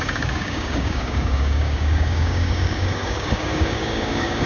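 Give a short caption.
Hero motorcycle engine running on the move, with a heavy low rumble.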